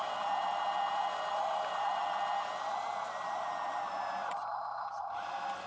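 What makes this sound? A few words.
RC truck motor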